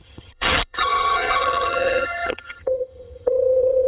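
A short noise burst, then a telephone ringing for about a second and a half. Near the end a steady single-pitch tone comes on the phone line as the next call is placed.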